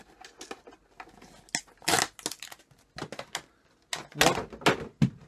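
Hand handling of a 1:18 model car on its plastic display base and packaging: a string of irregular clicks, knocks and scraping, loudest about one and a half seconds in and again near the end.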